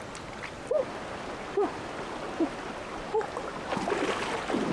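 Shallow rocky stream running, with scattered gurgling plops of water. About four seconds in, louder splashing as water is churned up.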